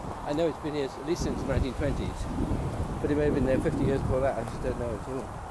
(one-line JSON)
{"title": "Efford Walk Two: Talking in Efford graveyard - Talking in Efford graveyard", "date": "2010-09-24 16:39:00", "latitude": "50.39", "longitude": "-4.11", "timezone": "Europe/London"}